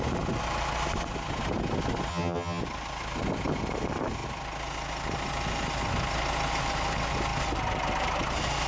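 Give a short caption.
Ford 6710 tractor's four-cylinder diesel engine running steadily as the tractor is driven around.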